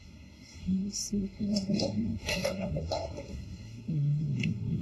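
A faint, low voice in the room, with a few light clicks.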